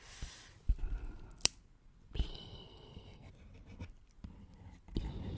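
Fingernails tapping and scratching on the front of a cardboard Bee's Wrap package. There are a few sharp taps in the first half, then a stretch of scratching about five seconds in.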